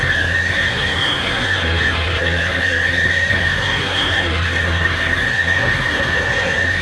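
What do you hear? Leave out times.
1990 Honda CBR250RR's 250 cc inline-four engine running hard under race conditions, a steady high-pitched whine over rushing wind noise on the onboard microphone.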